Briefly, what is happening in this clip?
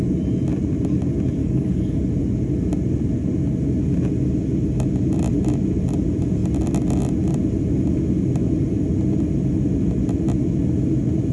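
Steady, loud low rumble of a moving vehicle heard from inside.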